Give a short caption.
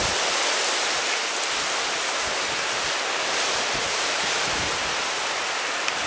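Steady rushing wash of sea surf along a rocky coast.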